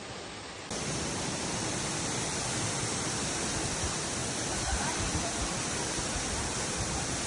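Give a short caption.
Waterfall: a steady rushing roar of falling water.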